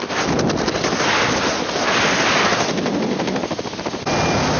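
Wind buffeting the microphone of a helmet-mounted camera under an open parachute canopy, swelling and fading in gusts. About four seconds in it switches abruptly to the steady drone of a jump plane's cabin.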